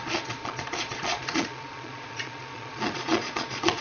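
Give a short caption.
Coarse side of a mini razor saw cutting through the casting plug of a resin ejector seat.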